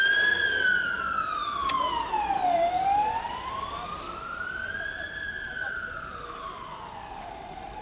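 Ambulance siren in a slow wail, sweeping up and down in pitch about every five seconds and fading steadily as the ambulance drives away.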